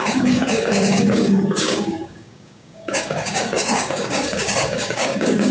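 Pencil writing on sketchbook paper: faint, scratchy strokes of the point forming letters. The strokes stop for about a second midway, then resume, with a slightly louder rub of the hand across the paper near the end.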